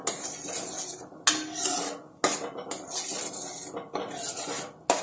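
A steel spoon scraping and knocking against a kadai while stirring tomato puree cooking in oil, in irregular strokes.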